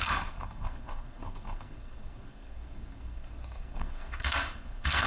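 Sparse typing and clicking on a computer keyboard, a few keystrokes at a time, with a short louder rush of noise near the end.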